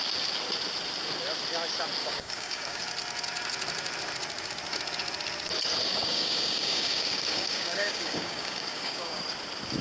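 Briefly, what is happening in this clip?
Wind on a handheld camera's microphone.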